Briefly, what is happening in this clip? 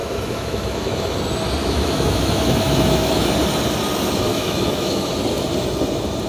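A motor vehicle running close by on a snowy road: a steady rumbling noise with a faint steady whine through it.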